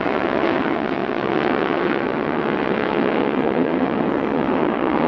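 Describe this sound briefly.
A formation of nine Canadair CT-114 Tutor jets flying past.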